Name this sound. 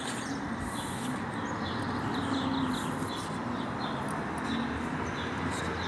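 bird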